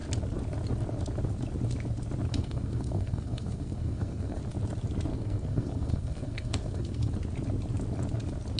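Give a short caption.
Fireplace fire crackling: a steady low rumble of burning flames with small sharp crackles and pops scattered irregularly throughout.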